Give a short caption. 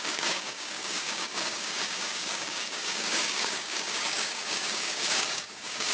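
Crumpled brown packing paper rustling and crinkling as it is handled inside a cardboard shipping box.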